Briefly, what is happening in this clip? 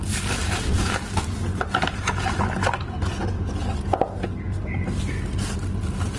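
A plastic courier bag and its bubble-wrap lining being torn and crinkled open, in irregular bursts of crackling and rustling.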